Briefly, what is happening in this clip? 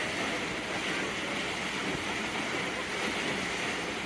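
Garinko-go III ice-breaking ship pushing through drift ice, its bow screws crushing the ice: a steady rushing, grinding noise mixed with wind on the microphone.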